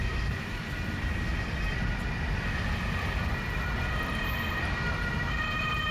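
Busy street traffic: a steady low rumble of engines and tyres, with a high steady tone that grows louder toward the end.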